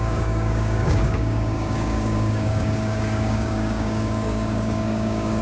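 Boat engine running steadily at a constant speed, with a single knock about half a second in.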